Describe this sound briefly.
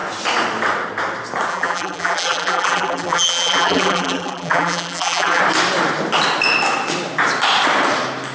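Table tennis rallies: a celluloid ball clicks against paddles and bounces on the table in quick succession, with short breaks between points.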